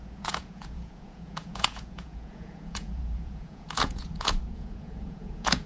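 Plastic layers of a stickerless 3x3 speedcube clicking as they are turned by hand through the Sune algorithm, about ten short, sharp clicks at an uneven pace.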